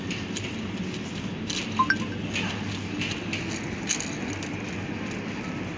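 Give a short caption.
Empty wire shopping trolley rattling and clinking as it is pushed along a hard floor.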